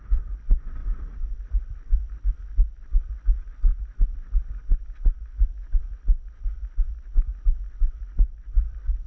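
A runner's footfalls on a rocky dirt trail, heard as dull thuds through a body-worn action camera at a steady running cadence of about three steps a second.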